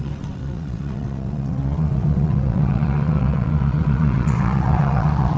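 Car engine running with a low, uneven rumble that grows louder about one and a half seconds in, with a rushing noise joining over the last three seconds.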